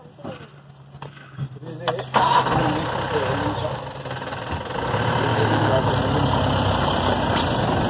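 A vehicle engine running, a steady low hum at first that turns louder and rougher about two seconds in and stays that way, with people talking quietly over it.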